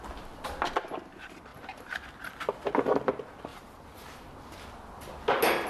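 Hand-work noise in an open engine bay: a few light clicks and knocks of tools and parts being handled, then a short rustle near the end.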